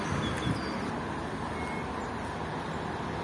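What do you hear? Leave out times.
Newag Impuls electric multiple unit approaching from a distance: a steady low noise.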